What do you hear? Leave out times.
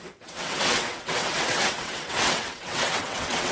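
Black plastic sheeting rustling and crinkling as it is handled.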